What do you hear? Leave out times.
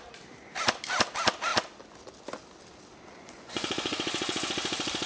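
Airsoft guns firing: scattered single shots and a quick string of about six.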